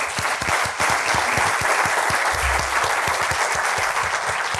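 Audience applauding steadily after a talk.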